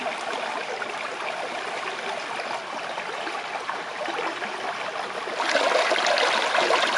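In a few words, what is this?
creek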